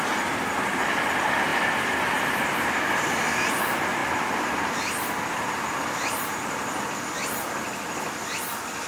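Steady background rumble, with an insect calling in short rising chirps about once a second from about a third of the way in.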